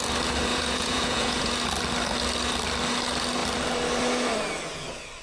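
Electric hand mixer running steadily, its twin beaters whipping mayonnaise in a bowl; a little after four seconds in it is switched off and the motor's pitch falls as it winds down.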